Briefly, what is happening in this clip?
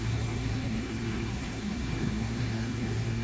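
CNC mill-turn machine running while machining a steel crankshaft.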